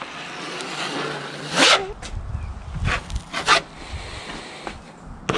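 A plastic spreader scraping across resin-wetted fiberglass cloth: a long stroke building to a loud scrape about one and a half seconds in, then a few shorter strokes.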